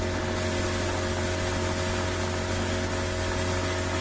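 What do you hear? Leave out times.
Steady low electrical hum with several faint steady tones above it, like mains hum on a microphone.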